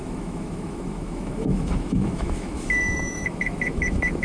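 Two clunks as the Baleno is shifted into reverse. About three seconds in, the reverse parking-sensor buzzer sounds a steady high beep, then changes to rapid beeping about six times a second, which signals an obstacle close behind the car. A low hum of the idling car runs underneath.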